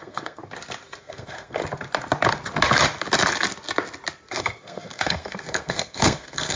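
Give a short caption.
Irregular crinkling, clicking and scraping from handling raw fish fillets on a plate.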